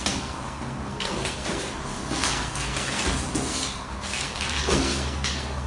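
Plastic wrapping of a rolled, compressed mattress rustling and crinkling as it is slit open with a utility knife, in a series of short scratchy strokes.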